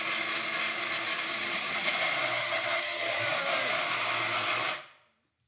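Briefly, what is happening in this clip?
Electric countertop blender with a glass jar running at full speed, blending cooked instant noodles with white coffee.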